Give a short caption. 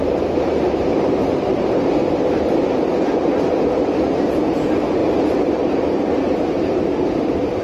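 Interior running noise of an 81-553.3 "Kazan" metro train travelling through a tunnel between stations: a loud, even rumble with a steady hum that holds throughout, heard inside the car by the doors.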